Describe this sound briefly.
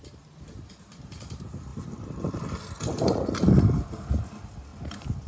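Kick scooter's small hard wheels rolling and rattling over rough, cracked asphalt.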